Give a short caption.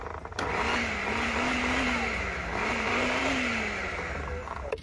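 Small electric blender pureeing a wet green seasoning mix.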